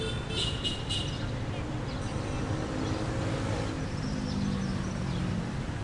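City street ambience: a steady hum of distant traffic, with a brief high chirping sound about half a second in.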